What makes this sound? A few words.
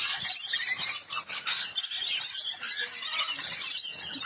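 lorikeet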